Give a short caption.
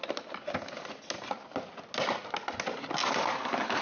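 Cardboard toy box and its plastic packaging being handled and opened.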